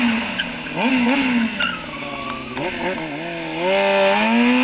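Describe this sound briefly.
Sport motorcycle engine under stunt riding.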